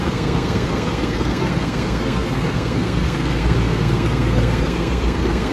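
Steady low background rumble with a faint hiss, swelling slightly about three and a half to four and a half seconds in.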